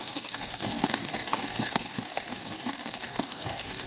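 Toy blender's blending noise from a Bright Starts Giggling Gourmet Rise 'n Dine Busy Cafe play set: a steady rattly whir, like a small motor running.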